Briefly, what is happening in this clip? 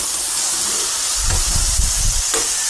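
Tomato halves sizzling in hot oil in a nonstick frying pan, with scattered clicks and a few low knocks as they are turned with tongs.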